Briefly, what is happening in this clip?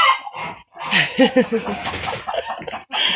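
Chickens clucking and calling.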